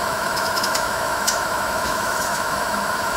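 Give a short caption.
Potato being peeled with a small kitchen knife: faint, irregular little clicks and scrapes as the blade cuts through the skin, over a steady background hum.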